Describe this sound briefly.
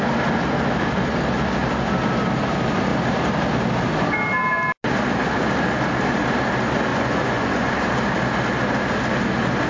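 Loud, steady running noise inside a moving city bus or tram, a rumble and hiss with a faint steady whine. It is preceded by a quieter hiss of traffic on a wet street.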